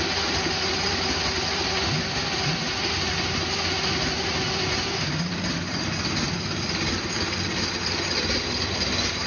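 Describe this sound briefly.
1909 Lorraine de Dietrich racing car's 130 bhp four-cylinder engine idling, loud and steady.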